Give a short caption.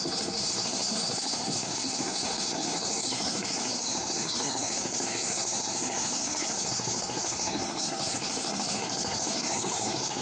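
Steady chorus of insects chirping rapidly and high-pitched, over a lower, steady pulsing drone.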